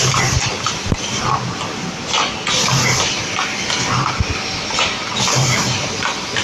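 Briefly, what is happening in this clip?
Automatic packaging machine running.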